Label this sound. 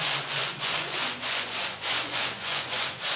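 rubbing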